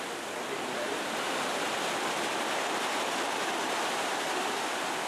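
Ocean surf washing in over rocks and sand at the water's edge: a steady rushing hiss of breaking foam that swells about halfway through and then eases.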